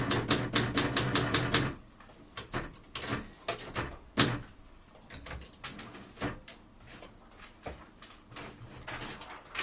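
Office ambience of keys being typed: a fast, loud run of typing clicks, about seven a second, for the first two seconds, then sparser scattered clicks and taps, with a short flurry near the end.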